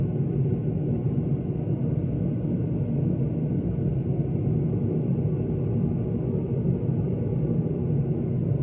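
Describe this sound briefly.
Gas burner of a home-made foundry furnace running with a steady low rumble while a crucible of metal melts.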